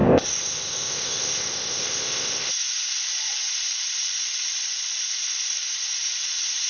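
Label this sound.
hiss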